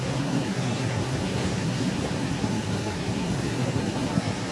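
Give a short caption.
Steady rushing noise of a moving car: road and wind noise.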